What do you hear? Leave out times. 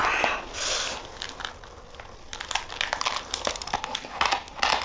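Raw uncooked rice grains being chewed close to the microphone: rapid, even crunching, with the plastic rice bag crinkling now and then.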